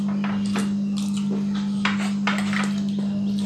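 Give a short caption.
Metal spoons clinking and scraping now and then against glass bowls as cake is eaten, over a steady low hum.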